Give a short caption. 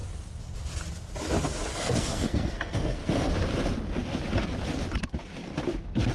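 Plastic trash bags rustling and crinkling as they are handled and shifted inside a metal dumpster, in uneven bursts with a few sharp knocks.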